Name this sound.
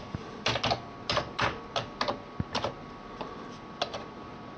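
computer keyboard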